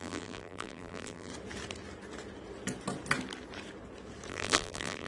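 Scissors snipping through a plastic courier mailer, with the plastic crinkling and scattered sharp clicks, the loudest near the end.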